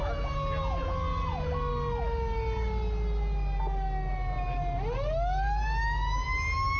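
Fire engine siren winding slowly down in pitch, then spinning back up to a higher wail about five seconds in, with a few quick yelps over it in the first couple of seconds. A steady low engine and road rumble from the moving fire truck runs beneath.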